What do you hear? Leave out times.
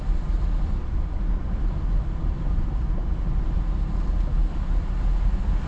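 Steady in-cabin road noise of a moving car.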